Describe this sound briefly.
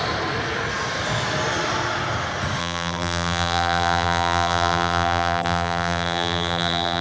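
Basketball game sounds on a hardwood gym floor: a ball bouncing, short sneaker squeaks and background voices.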